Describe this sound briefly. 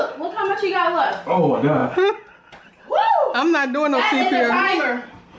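People's voices making drawn-out, mostly wordless sounds.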